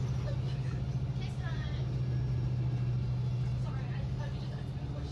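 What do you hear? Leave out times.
Cabin sound of a 2019 New Flyer XD60 articulated diesel bus on the move: a steady low engine drone that swells and eases several times as the bus pulls and slows, over road noise, with scattered small rattles from the cabin.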